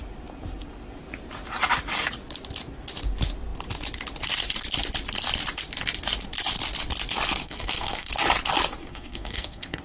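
Foil trading-card pack wrapper being torn open and crinkled by hand, starting about one and a half seconds in, loudest in the middle and dying away near the end.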